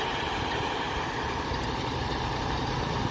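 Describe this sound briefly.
Truck-mounted crane's engine idling steadily with a low, even hum.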